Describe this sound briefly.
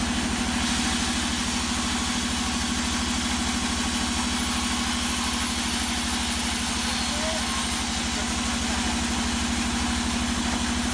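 Large sawmill band saw running steadily while ripping a plank of old teak lengthwise. A constant hum with fast low pulsing from its drive sits under the hiss of the blade in the wood, and the hiss brightens and dims a few times as the cut goes on.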